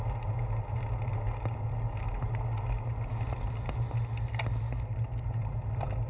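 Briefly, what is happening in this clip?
Bicycle riding on a paved path, heard through a handlebar-mounted camera: a steady low rumble of tyres and frame vibration.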